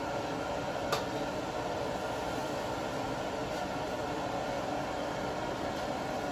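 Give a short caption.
Metal ladle clinking and scraping against a wok as braised pieces are stirred in their sauce, over a steady rushing kitchen noise.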